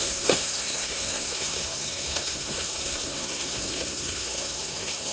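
Tomatoes and vegetables frying in hot oil in a wok, sizzling steadily, with two short spatula scrapes against the pan near the start.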